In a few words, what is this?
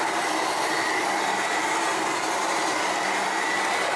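hand mixer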